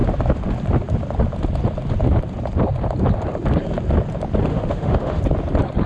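Heavy wind buffeting the microphone of a rider moving fast, mixed with the dull, irregular hoofbeats of horses on sand.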